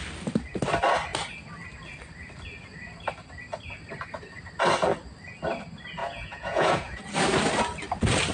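Small birds chirping, broken by several short rustling, scraping noises, the loudest near the end with a dull thud.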